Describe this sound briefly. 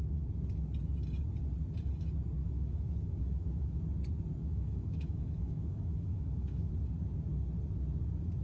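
Steady low rumble of an Airbus A350-900 cabin in climb, the Rolls-Royce Trent XWB engines and airflow heard from a window seat over the wing.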